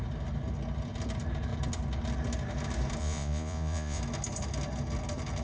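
Thin streams of water from drain tubes trickling and dripping into a stainless steel sink, heard as scattered light ticks over a steady low hum.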